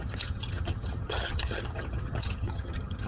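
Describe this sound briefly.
Close-miked eating of crumb-coated fried chicken drumsticks.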